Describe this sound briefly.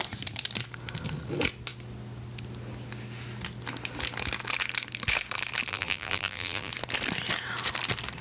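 Reese's candy wrapper crinkling and crackling as fingers work it right at the microphone.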